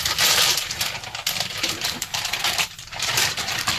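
Crinkling and rustling as packaging is handled, with irregular light clicks.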